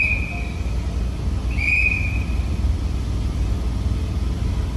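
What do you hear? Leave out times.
A railway departure whistle blown at the platform.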